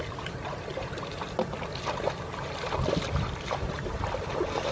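Water sloshing and splashing as a person wades through a shallow pond, with one sharp click about one and a half seconds in.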